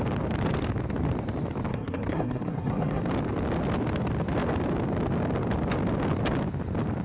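Wind buffeting the microphone over the rumble of a car driving on the open road. The noise is loud and steady, with a short drop near the end.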